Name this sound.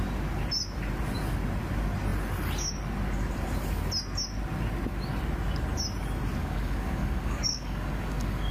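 bird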